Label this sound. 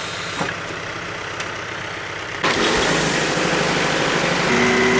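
tractor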